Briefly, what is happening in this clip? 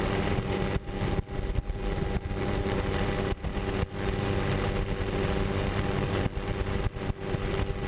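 Helicopter in flight heard from on board: steady, loud engine and rotor noise with a constant whine, broken by brief dips in level.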